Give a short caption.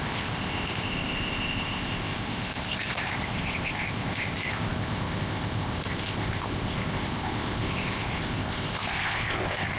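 Pond water splashing.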